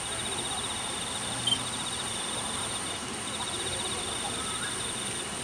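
Night insects chirping faintly in a rapid pulsed trill that comes and goes, with one small tick about one and a half seconds in.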